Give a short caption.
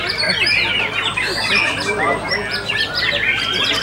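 White-rumped shama singing, a fast, unbroken run of chirps, whistles and trills, overlapping with other birds calling.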